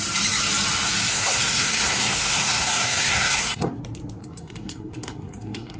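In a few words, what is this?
running water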